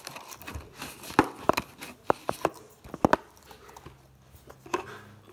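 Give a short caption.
A series of sharp knocks and clicks from objects being handled and set down close to the microphone, some coming in quick pairs, with light rustling between them.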